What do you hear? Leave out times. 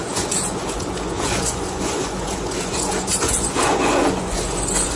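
Cardboard box being handled and pulled open: rustling and scraping of the flaps and packing.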